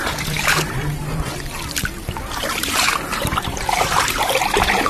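Shallow stream water trickling around a foot standing in it, with faint small splashes and ticks.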